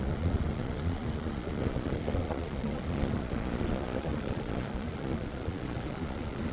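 Strong wind buffeting the microphone in uneven gusts, over the steady rush of breaking surf.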